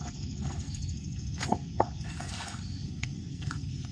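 Footsteps and shuffling on riprap rock while a catfish is reeled in on a bent rod, with scattered clicks and one sharp knock about two seconds in. A steady high chirping runs underneath.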